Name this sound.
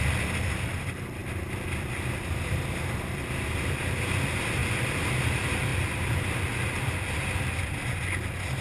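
motorcycle engine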